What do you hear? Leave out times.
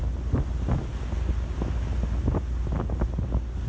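Wind buffeting the microphone on a moving ferry's deck, gusting and crackling unevenly, over the steady rush of the sea.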